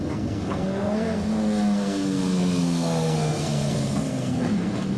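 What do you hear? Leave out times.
Several sport motorcycles riding past one after another, their engines revving up and dropping in pitch as each goes by, in repeated waves.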